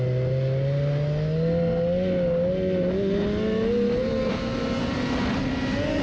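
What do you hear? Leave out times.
Snowmobile engine running under throttle.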